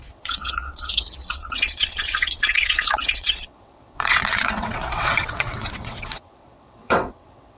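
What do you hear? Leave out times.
Close-up sounds of cosmetics being worked with small tools: a series of scrapes and rubs broken up by sharp taps and clicks.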